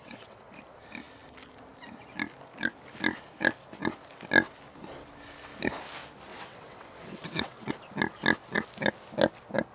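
Pig grunting in runs of short grunts, about three a second, with a pause around the middle.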